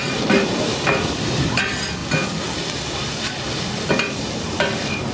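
Cubed steak with onion and garlic sizzling steadily on a flat-top griddle. Metal spatulas scrape and clack against the griddle plate again and again as the pieces are turned.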